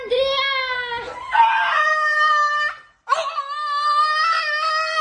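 French bulldog howling: two long, drawn-out high howls, the second starting after a short break about two and a half seconds in.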